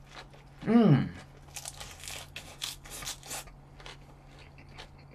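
Mouth chewing a lettuce wrap of grilled pork: irregular crisp crackles of fresh lettuce leaves being bitten and chewed. A short voice sound from the eater comes about half a second in.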